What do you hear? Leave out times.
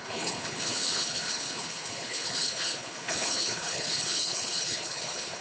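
Workshop machinery running with a steady, high metallic squeal, and a few sharp metal knocks as a large steel spur gear is set on its arbor on the gear-cutting machine.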